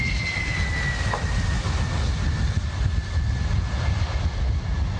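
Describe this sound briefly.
F-15 Eagle's twin jet engines at takeoff power as the fighter lifts off: a steady, heavy rumble under a high whine that falls slowly in pitch.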